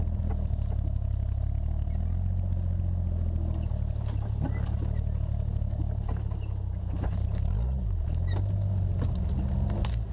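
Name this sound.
Jeep engine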